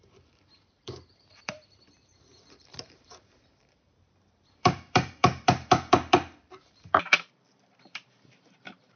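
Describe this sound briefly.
Small sharp metallic clicks and scrapes as corroded pieces of an old ratchet screwdriver's rusted sleeve are picked and pried off by hand.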